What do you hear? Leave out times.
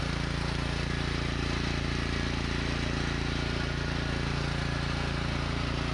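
Engine of a repowered Scotts by John Deere lawn tractor running steadily while the tractor drives along in fifth gear, its pitch and loudness holding even.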